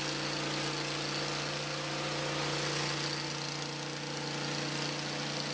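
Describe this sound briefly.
Hud-Son Oscar 36 portable bandsaw sawmill running steadily, its engine hum over a noisy mechanical rush.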